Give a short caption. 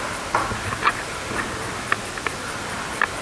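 Kayak being paddled inside a sea cave: irregular sharp clicks and knocks of the paddle and water against the hull, sometimes several in quick succession, over a low steady background.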